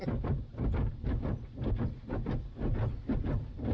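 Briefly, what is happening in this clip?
Automatic car wash heard from inside the truck's cabin.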